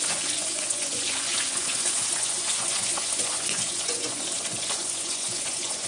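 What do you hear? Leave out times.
Pieces of katla fish frying in hot oil in a kadai: a steady sizzle that slowly grows quieter.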